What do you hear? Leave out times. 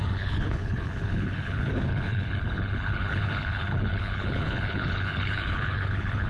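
Diesel farm tractor running steadily under load while its rotary tiller churns flooded paddy mud, with a whine that slides up and down in pitch.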